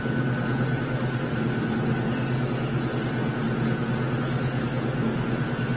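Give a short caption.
Corn mill (molino de nixtamal) running, its spinning grinding disc milling cooked maize into masa: a loud, steady machine hum with a steady high whine over a rush of grinding noise.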